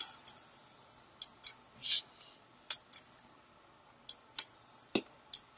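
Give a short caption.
MicroSD card pushed in and out of a spring-loaded push-push card socket.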